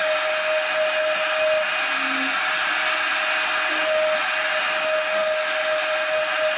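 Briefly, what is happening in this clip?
CNC router's 0.75 kW spindle running at speed while a 2 mm end mill cuts aluminium angle in shallow passes: a steady high whine and cutting noise.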